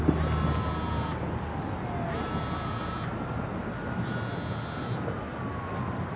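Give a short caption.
Mobile phone ringing.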